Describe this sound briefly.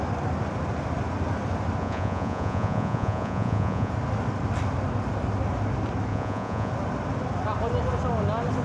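Steady street traffic noise with indistinct voices.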